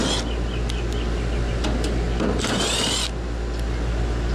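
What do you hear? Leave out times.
Cordless drill-driver backing out the screws of an air-conditioner condenser's service panel.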